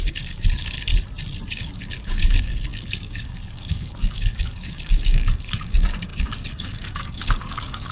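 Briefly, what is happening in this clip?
Handling noise from a handheld action camera carried on a walk: irregular low thumps and rapid sharp clicks, some of them loud, over a steady high hiss.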